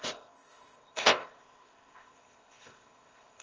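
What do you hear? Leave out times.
A handful of sharp knocks and clacks of hard objects being handled and set down on a table.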